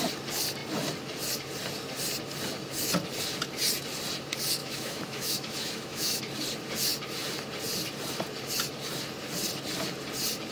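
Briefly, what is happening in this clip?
Sewer inspection camera's push cable being fed through the pipe by hand: repeated rubbing and scraping strokes over a steady low hum.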